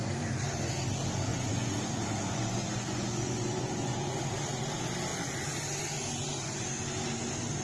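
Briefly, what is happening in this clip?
A field of dirt late model race cars at racing speed on a dirt oval, their V8 engines running together in a loud, steady din that swells a little as cars pass.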